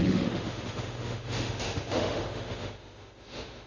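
A church congregation stirring: indistinct rustling and shuffling noise with a low rumble, coming in a few soft surges and fading toward the end.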